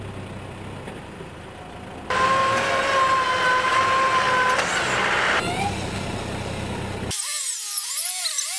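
Electric winch on a Land Rover Defender whining as it hauls in a steel cable chained to a large boulder. The whine starts suddenly about two seconds in, over an engine idling, and its pitch wavers up and down under the changing load near the end.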